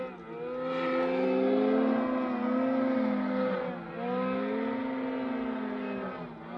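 Snowmobile engine running at speed, its pitch dipping and climbing back twice as the throttle is eased and reopened, then falling away near the end as the sound fades.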